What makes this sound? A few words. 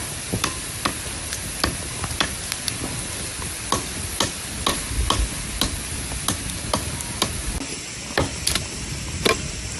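tool strikes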